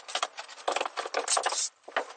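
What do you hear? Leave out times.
Wooden cat-tree parts (pine panels and posts) being handled and fitted together: irregular sharp knocks, clacks and scrapes of wood on wood and on the parquet floor, with light rattling.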